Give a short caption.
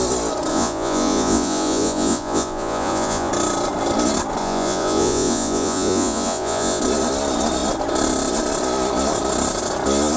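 2007 Kawasaki KX100's 99cc single-cylinder two-stroke engine revving up and down over and over, the throttle worked repeatedly as the dirt bike is ridden through a creek section.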